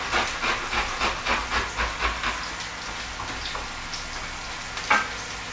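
Garlic being grated on the fine side of a metal box grater: quick rasping strokes, about four a second, that ease off in the middle and pick up again near the end, with a single knock about four and a half seconds in. Under them runs the steady hiss of spring onions sizzling in a frying pan.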